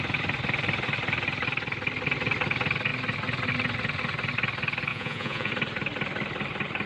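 Hindustan Ambassador engine running at a steady idle just after starting.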